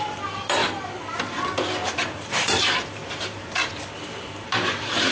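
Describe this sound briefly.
Metal slotted skimmer clinking and scraping against a metal wok as boiled genjer is scooped out of the water. There are several sharp clinks.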